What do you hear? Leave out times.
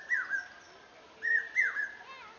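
Common hawk-cuckoo (brain-fever bird) calling.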